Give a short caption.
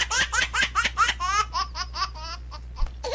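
High-pitched laughter.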